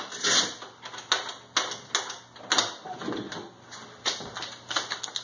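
Shotlock 200M Solo-Vault's mechanical push-button combination lock clicking as the buttons are pressed, then the vault opening and the shotgun being drawn out, a string of sharp clicks and knocks.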